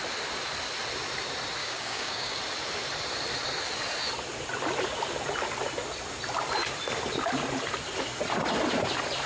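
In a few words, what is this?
stream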